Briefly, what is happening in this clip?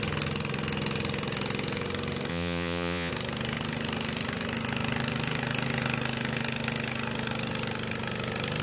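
Garden pulling tractor's engine running hard under load as it drags a weight-transfer sled down a dirt pull track.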